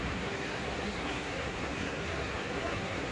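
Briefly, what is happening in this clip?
Car wash tunnel equipment running: a steady, even rushing noise.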